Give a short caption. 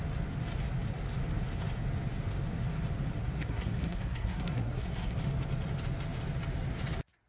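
Steady road noise from inside a moving car's cabin: engine and tyres running at a constant cruising speed, a loud, even low rumble.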